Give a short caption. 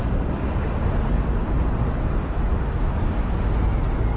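Steady wind and traffic noise heard from a moving bicycle: wind rushing over the microphone and cars driving in the lane alongside.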